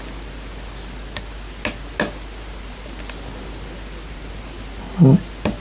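Hook pick and tension wrench working the pins of a Brady LockOut padlock: a scattering of sharp light clicks, the two loudest about two seconds in. A brief low thud comes about five seconds in.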